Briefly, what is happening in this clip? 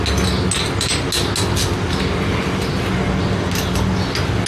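Light metallic clicks and clinks of a socket and ratchet being handled and fitted together, about a dozen sharp separate clicks, over a steady low hum.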